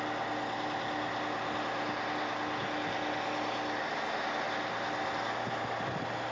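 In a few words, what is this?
excavator engine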